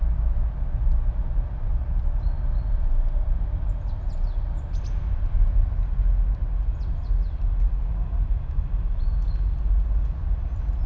all the mornings of the ... - aug 19 2013 monday 07:47